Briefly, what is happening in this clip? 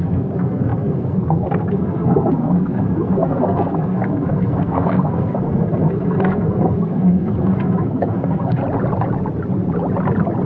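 Aquarium water bubbling and gurgling with many small irregular pops over a steady low hum, as from the tank's filter or air pump.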